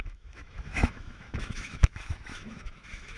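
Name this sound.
camera handling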